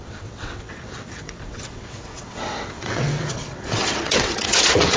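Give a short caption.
Paper and card being handled: a postage stamp pressed down onto a glued cover, with rustling, crinkling and light taps.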